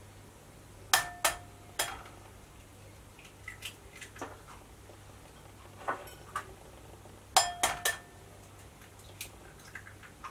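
Two eggs cracked one after the other against a glass mixing bowl. A few sharp taps come about half a second in, each leaving the glass ringing briefly. A second set of taps comes near seven and a half seconds in, with a few faint clicks between the two sets.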